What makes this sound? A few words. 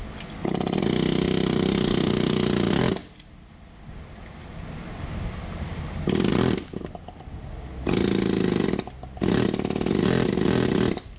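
air hammer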